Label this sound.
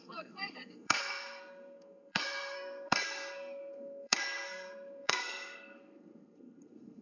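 revolver gunfire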